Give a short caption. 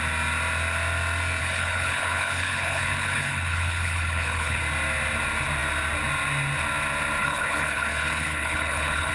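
Stock race car engine running hard, heard from inside the cockpit over rattling and road noise.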